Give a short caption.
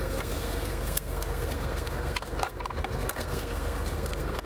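Inside a four-wheel-drive car: loud, steady engine and road rumble with a faint hum, and a few short knocks along the way.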